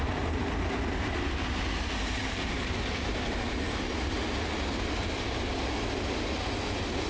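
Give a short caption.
Train passing close by at speed: a loud, steady rush of wheels on the rails.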